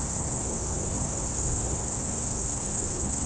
Province of Vladimir - Evening forest.
Cicadas, Dog barking